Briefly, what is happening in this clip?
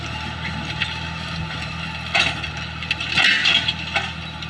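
John Deere farm tractor's diesel engine running steadily under load as it pulls a disc plough through dry soil, with a few sharp knocks.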